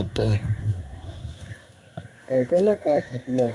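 Crows cawing, a run of about four caws, about three a second, in the second half.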